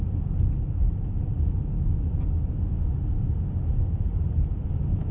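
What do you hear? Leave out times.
Steady low rumble of a car driving at low speed, engine and tyre noise, with a few faint light clicks along the way.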